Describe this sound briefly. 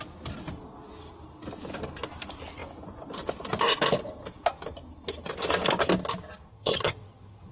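Small objects being handled.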